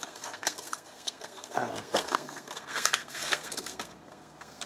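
Cardboard box and plastic packaging being opened and handled: irregular crinkling and crackling.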